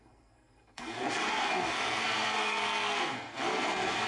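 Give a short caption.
Countertop blender running, blending a creamy mousse mixture of yogurt, condensed milk and cream.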